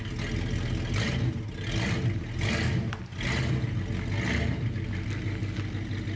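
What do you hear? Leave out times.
1978 Chevrolet pickup's engine running as the truck pulls away down the driveway.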